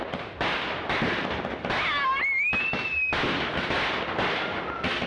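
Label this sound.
fireworks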